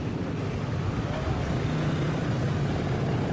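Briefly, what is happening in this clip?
Dense motor-scooter and car traffic running steadily, with short horn toots sounding repeatedly.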